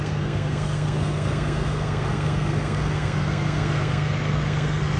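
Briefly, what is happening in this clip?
Steady street traffic sound from the road below, with a constant low hum running underneath.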